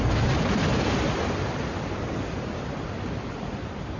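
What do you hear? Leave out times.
Steady rush of ocean surf and wind.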